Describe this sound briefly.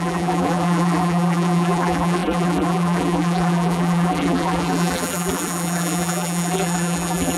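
Amtrak Silver Star's Amfleet II coaches rolling past on the track, a loud steady rumble of wheels on rail.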